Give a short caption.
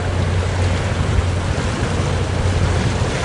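Wind buffeting the microphone over the wash of the sea.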